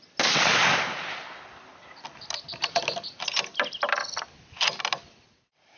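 A single shot from a Savage Axis II bolt-action rifle in .243 Winchester: a sharp crack that fades out over about a second and a half. It is followed by a quick run of metallic clicks and clacks as the rifle's action is worked.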